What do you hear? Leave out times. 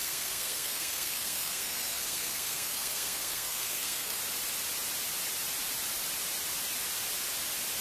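Loud, steady static hiss, even and unchanging, with no other sound.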